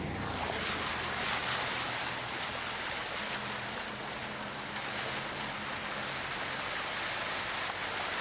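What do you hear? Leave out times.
A vehicle's engine running steadily as it drives through deep floodwater.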